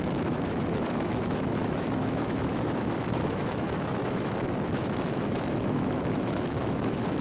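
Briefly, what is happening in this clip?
Can-Am Spyder three-wheeled motorcycle's engine running at road speed, under heavy wind buffeting on the microphone.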